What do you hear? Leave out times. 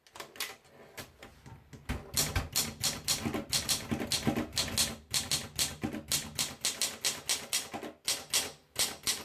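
Olympia SM2 manual portable typewriter being typed on: three runs of quick, sharp key strikes as the typebars hit the platen, one run for each typed line, with short pauses between the lines.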